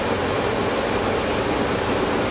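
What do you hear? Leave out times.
Steady rushing flight-deck noise of a Boeing 737-800 on final approach, airflow and air-system noise.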